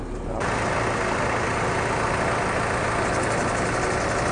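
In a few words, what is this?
truck engine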